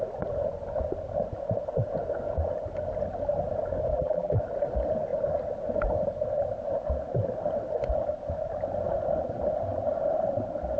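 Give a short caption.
Muffled underwater sound picked up by a camera held under the sea: a steady hum with low bumps and knocks from water movement.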